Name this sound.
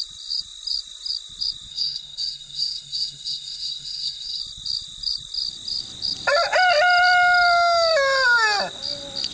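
rooster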